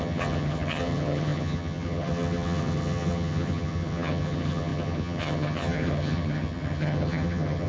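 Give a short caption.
Diesel engines of hydraulic excavators and a dump truck running under load, with repeated sharp knocks and clanks scattered through, from rocks and the steel bucket striking.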